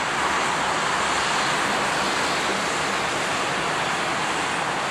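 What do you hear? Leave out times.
Airbus A319 jet engines running at taxi power, a steady rush.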